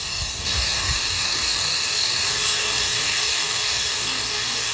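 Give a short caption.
Cordless drill running a small pilot bit through the plastic dash tray.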